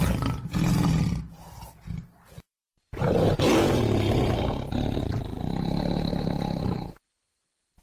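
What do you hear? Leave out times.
Tiger roaring loudly over and over, in long deep bouts broken by a few sudden silent gaps.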